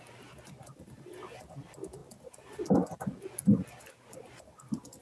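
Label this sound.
keyboard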